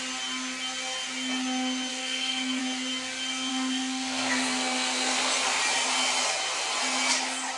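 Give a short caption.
An electric motor running steadily.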